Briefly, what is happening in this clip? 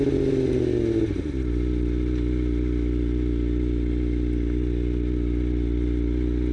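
Kawasaki Ninja ZX-25R's 249 cc inline-four through a Best3 aftermarket exhaust, running at high revs with the pitch easing slowly down.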